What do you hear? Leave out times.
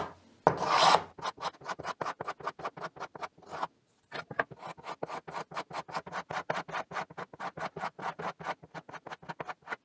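One-hand block plane shaving glued-on solid-wood edge banding flush with a shelf board. First five long strokes at an even pace.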